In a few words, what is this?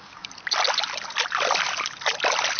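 water splashing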